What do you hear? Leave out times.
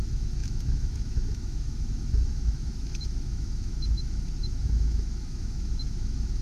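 A 1997 Honda Del Sol's engine idling steadily, heard from inside the cabin with the air-conditioning blower running: a continuous low rumble under a steady rush of air.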